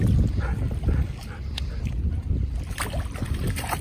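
Gentle sea water lapping against seaweed-covered rocks, under a steady low rumble of wind on the microphone, with a few faint clicks.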